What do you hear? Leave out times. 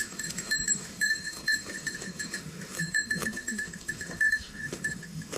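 Goats grazing right at the microphone: quick clicks of grass being torn and chewed, with a small bell jingling almost without pause.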